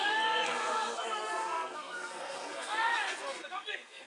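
Several voices shouting and talking over one another, with a brief dip just before the end.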